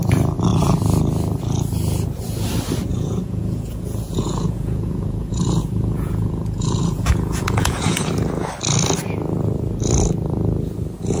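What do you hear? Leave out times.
An old tortoiseshell cat purring steadily close to the microphone, with faint rustles now and then.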